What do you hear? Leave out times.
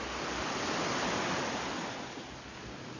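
Small waves breaking and washing up onto a sandy beach.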